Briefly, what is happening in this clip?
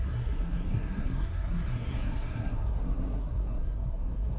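Steady road and engine noise of a moving car heard from inside the cabin: a deep continuous rumble, with faint engine tones drifting slowly up and down.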